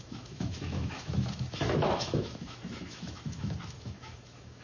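Sheepadoodle puppies' claws clicking on a hardwood floor as they scamper and play, with a dog panting. There is a louder burst of scuffling a little over one and a half seconds in.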